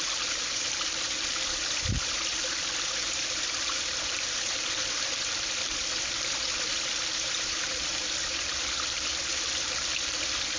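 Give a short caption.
Small stream of water spilling over a low stone step into a pool: a steady splashing trickle.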